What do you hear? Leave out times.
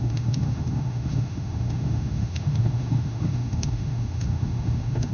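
Fire burning in a fireplace.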